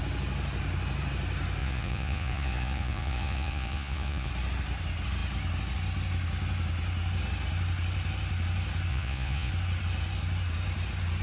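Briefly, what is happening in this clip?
Ducati Scrambler 800's 803cc V-twin idling steadily through its standard shotgun exhaust, just after being started.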